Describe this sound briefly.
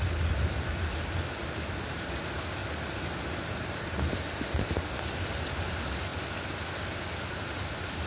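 Steady heavy rain falling on a wet street.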